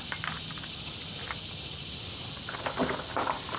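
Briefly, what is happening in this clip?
Steady high-pitched chorus of insects.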